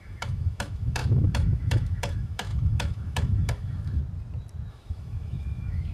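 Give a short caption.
Hammer tapping a chisel into a chestnut beam's joint.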